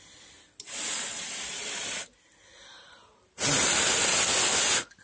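Three bursts of hissing noise, each about a second and a half long, the last one the loudest.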